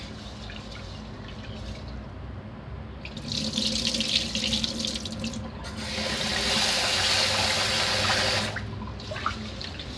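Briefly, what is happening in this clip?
Rice being washed in a rice-cooker pot at a kitchen sink: quiet sloshing as a hand swishes the grains in the water.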